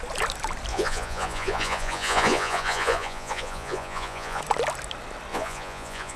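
Small waves lapping against a rocky lakeshore, an irregular run of little splashes over a steady wash of water.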